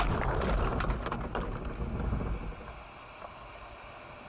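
Car crash heard from inside the car: a loud impact with crunching and flying debris in the first second, then a few knocks. It dies away within about three seconds to a quiet, low hum in the cabin.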